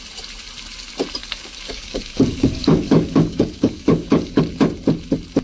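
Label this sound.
spice pounding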